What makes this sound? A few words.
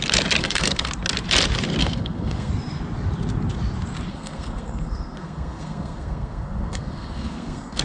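paper bag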